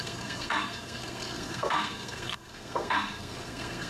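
Monark friction-braked cycle ergometer being pedalled at the light first-stage load of 150 kgm/min: a repeating swish about once every second and a bit, one per pedal revolution at the set 50 rpm.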